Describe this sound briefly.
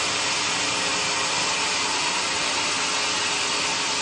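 Band sawmill running steadily, its blade cutting lengthwise through a bayur log.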